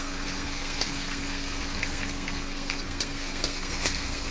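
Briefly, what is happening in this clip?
Oil sizzling in an iron kadhai over a wood fire as food fries, with a metal slotted spoon scraping and tapping the pan now and then.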